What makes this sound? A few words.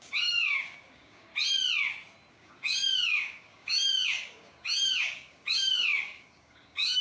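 cat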